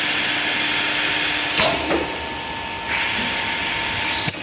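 Automatic glass drilling machine's drill grinding through a glass sheet: a steady hiss over the machine's motor whine, in two spells with a quieter gap between them. Sharp clunks come about two seconds in and again just before the end.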